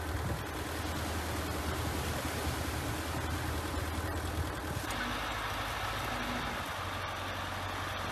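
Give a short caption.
An engine running steadily, mixed with people's voices; the sound changes abruptly several times.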